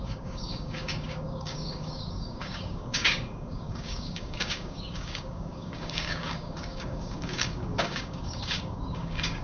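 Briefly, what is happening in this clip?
Scattered metal clicks and clanks of hand tools working on a dune buggy's rear suspension, with a few louder knocks. Birds chirp in the background.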